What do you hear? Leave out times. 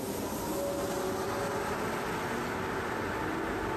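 Tunnel car wash machinery running.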